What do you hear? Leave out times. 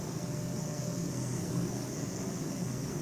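Steady low mechanical hum with a high hiss over it, even throughout: background machine noise with no animal calls standing out.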